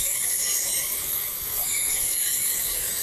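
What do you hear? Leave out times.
Aerosol can of Raptor bed liner spraying: a steady hiss that swells and fades as the can sweeps along the panel.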